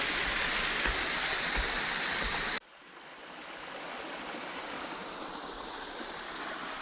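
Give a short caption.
Small forest mountain stream running over rocks, a steady rush of water.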